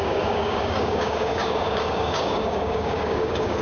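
Washington Metro train running on the elevated track overhead: a steady rumble with a held whine and a few faint clicks of the wheels.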